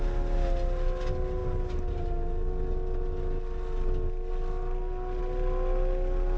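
Skid steer's diesel engine and forestry mulcher running under power, heard from inside the cab. It is a steady heavy drone with a low rumble and a few held tones that sag and recover slightly as the load changes.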